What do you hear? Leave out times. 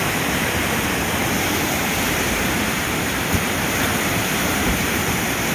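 Whitewater rapid on the Umatilla River, flowing at about 220 cfs, rushing steadily over a rocky double drop close by.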